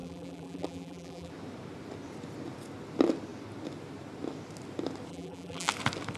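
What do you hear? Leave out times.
Dry multani mitti (fuller's earth clay) being bitten and chewed.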